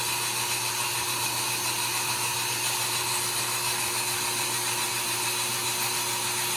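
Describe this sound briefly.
Steady mechanical hum with an even hiss, holding several fixed tones at one level.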